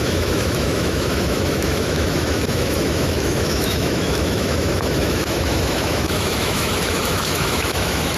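Steady, deep rushing noise of water outdoors, with one sharp click about four and a half seconds in.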